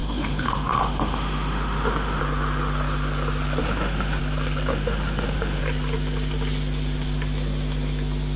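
Coca-Cola poured from a bottle into a glass: a steady fizz of carbonation as the glass fills, with a few louder splashes about a second in.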